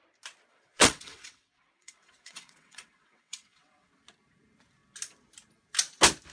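Rifle shots on a shooting range: two loud shots about five seconds apart, each followed by a short echo, with fainter sharp cracks between them.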